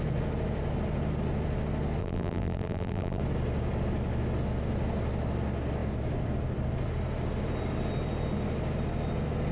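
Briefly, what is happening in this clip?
Kenworth W900L semi truck's diesel engine running steadily at road speed, a low drone with tyre noise from the wet road.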